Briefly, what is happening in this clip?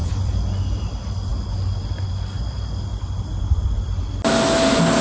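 Low rumble of wind and motion on a phone microphone outdoors, with faint, high, repeated chirping.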